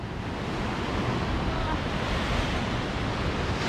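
Ocean surf breaking and washing over a rocky lava shoreline, a steady rush of white water with wind buffeting the microphone.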